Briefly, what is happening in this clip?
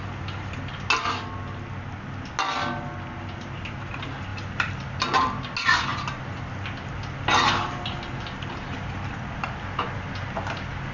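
Metal spatula scraping and knocking against a stainless steel wok as fried chicken pieces are stirred into thick chilli sauce, in irregular strokes, with the wok ringing briefly after the harder knocks. A low steady hum runs underneath.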